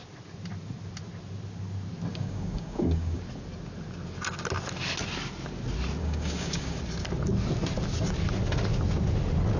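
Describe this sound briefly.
Audi Q7 55 TFSI e plug-in hybrid pulling away and accelerating.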